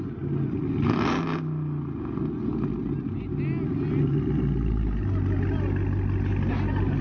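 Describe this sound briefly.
Dodge Charger's V8 exhaust, revved repeatedly at a standstill, with long held revs and drops back toward idle between them.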